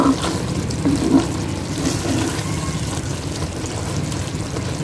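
Sliced gourd (ghiya tori) simmering and sizzling in a clay pot, with a wooden spoon stirring and scraping it a few times in the first second or so. The lid is off, so the water the gourd released is cooking down.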